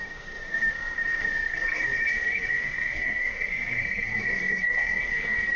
Am Schokoladenmuseum, Köln - exhibition room
tiny sound installation at the exhibition room
(Sony PCM D50, Primo EM172)